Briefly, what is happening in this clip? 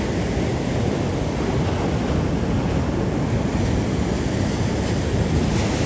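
Ocean surf washing on a beach, with wind buffeting the microphone.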